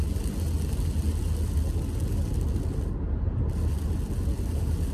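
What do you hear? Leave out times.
Steady road noise heard inside a moving car on a wet highway: a low rumble of engine and tyres.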